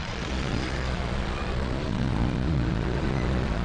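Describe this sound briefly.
Riding a motorcycle in traffic.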